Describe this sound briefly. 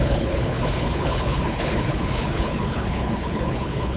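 New York City subway 7 train running on its tracks.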